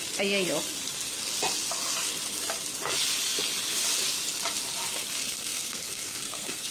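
Small masala-coated sankara fish (red snapper) shallow-frying in a little oil in a nonstick pan, with a steady sizzle. A metal spatula scrapes and taps against the pan now and then as the fish are turned over.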